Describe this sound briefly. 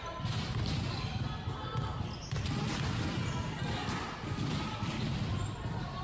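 Basketball bouncing on a hardwood court in a large, echoing sports hall, mixed with players' indistinct voices and calls.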